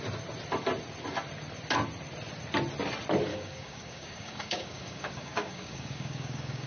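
Irregular light clicks and knocks, the loudest about one and a half seconds in, as the rear cover over a Bajaj RE auto-rickshaw's engine is handled and fitted into place.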